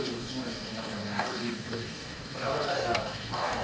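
Beaten egg sizzling in a square egg roll pan over a gas flame while chopsticks scrape and tap against the pan, rolling up the first layer of a Korean rolled omelette. There are a couple of sharp taps, and louder scraping near the end.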